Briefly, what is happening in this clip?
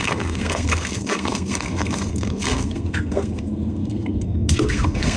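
Plastic bait sachet being crinkled and torn open by hand: a run of crackling rustles.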